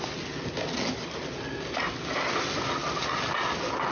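Plastic bubble wrap rustling and crinkling as it is handled and pulled out of a cardboard box, with a couple of sharper crackles, one about halfway through and one near the end.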